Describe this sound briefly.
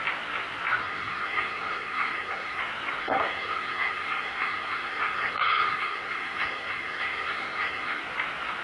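Jantar mechanical chess clock ticking faintly and evenly, with a few louder sharp clacks as wooden chessmen are set down and the clock is pressed.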